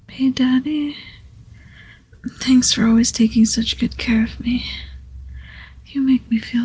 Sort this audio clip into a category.
Speech > Solo speech